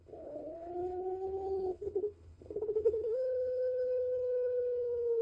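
Puter pelung (a domestic ringneck dove, Streptopelia risoria) calling: a short note, then a long held note, a brief stuttering rattle, and a second long held note of more than two seconds that sags slightly in pitch at the end.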